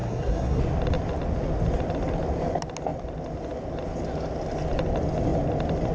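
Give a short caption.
Riding noise from a bicycle on a paved city bike lane: a steady rumble of wind on the microphone and tyres on the pavement, with street traffic passing alongside and a few sharp clicks from bumps or rattles.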